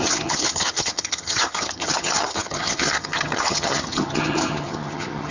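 Foil wrapper of a 2013 Elite football card pack being torn open and crinkled while the cards are handled: a dense run of quick rips and crackles that stops about three and a half seconds in.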